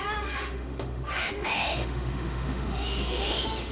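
Children's voices speaking in three short, high-pitched bursts, over a steady low hum.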